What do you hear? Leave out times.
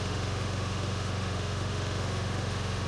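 Toro Super Recycler SR4 lawn mower's Briggs & Stratton 190cc single-cylinder engine running just after a cold start.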